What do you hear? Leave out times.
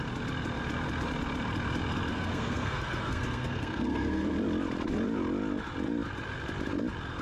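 Dirt bike engine on the trail, the throttle opened and closed over and over in short surges as the bike picks its way along rough singletrack.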